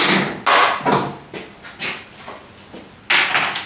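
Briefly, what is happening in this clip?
A few sharp clacks and knocks, with smaller clicks after them, of small metal hand tools and parts handled and set down on a wooden workbench.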